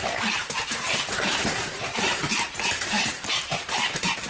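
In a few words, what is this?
dog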